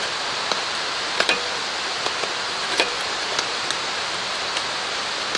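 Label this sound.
knife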